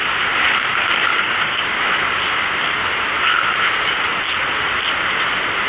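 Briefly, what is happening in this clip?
Fishing reel clicking in several spells of rapid ratcheting as a hooked trout is played on a bent rod.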